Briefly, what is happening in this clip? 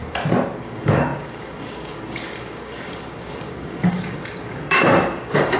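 Dishes being washed at a kitchen sink: water running steadily with occasional clinks of crockery.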